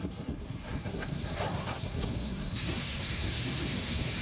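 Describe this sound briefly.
Wind buffeting the microphone, a fluctuating rumble and hiss.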